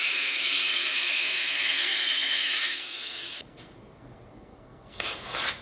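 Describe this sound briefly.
Belt grinder grinding the bevels into a hardened 80CrV2 steel cleaver blade: a loud, steady hiss of the abrasive belt on steel.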